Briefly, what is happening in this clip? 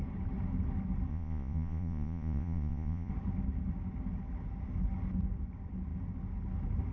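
Steady wind rush over the microphone with tyre and road noise from a road bicycle riding at speed.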